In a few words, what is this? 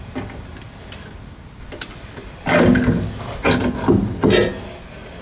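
power drill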